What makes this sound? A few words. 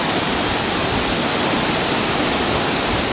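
river rapids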